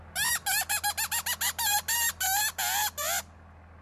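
Mouth-blown fox call (rävlock) imitating a bird's distress cry: a rapid run of about a dozen short, high, wavering squeals lasting about three seconds. The sound mimics an injured bird, easy prey, to lure a fox in.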